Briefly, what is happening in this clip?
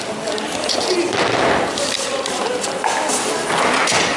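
Aikido partner taking repeated breakfalls on tatami mats during throws: several body thumps on the mats.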